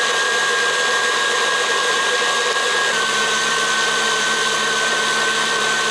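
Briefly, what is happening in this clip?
KitchenAid Classic stand mixer motor running steadily with a high whine as its wire whip beats heavy cream that is just turning to butter, close to separating into butter and buttermilk.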